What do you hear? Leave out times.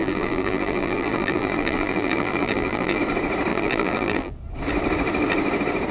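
1/10-scale RC crawler on an RC4WD Trail Finder chassis, its electric motor and geared drivetrain whining steadily as it drives through snow, with a few light clicks.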